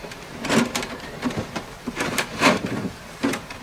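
Light, irregular clicks and taps of small metal pieces and wire being handled on a wooden workbench.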